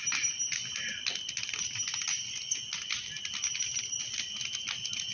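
Wood campfire crackling, with irregular small pops and snaps, over a steady high-pitched hum.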